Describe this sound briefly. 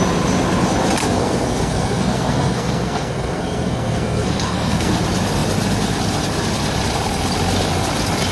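Tractor engine running steadily under load, towing a round baler that rolls up rice straw.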